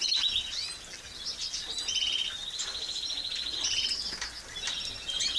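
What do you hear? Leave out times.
Red-factor canaries singing: a continuous run of high chirps and warbling phrases.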